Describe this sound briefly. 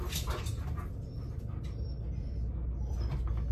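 Alaskan malamute licking and eating soft food from a plastic tub: scattered small wet clicks and smacks over a steady low hum.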